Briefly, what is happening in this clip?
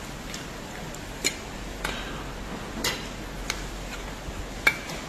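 Metal skimmer scraping and clinking against a cast-iron kazan as plov is scooped out: irregular sharp clicks, about a dozen in all.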